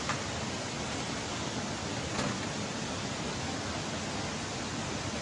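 Floodwater rushing through a street as a fast, muddy torrent, a steady even rush of water. A few brief clicks cut through it near the start and once about two seconds in.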